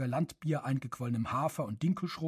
hornburg - vor der kirche
Produktion: Deutschlandradio Kultur/Norddeutscher Rundfunk 2009
Hornburg, Germany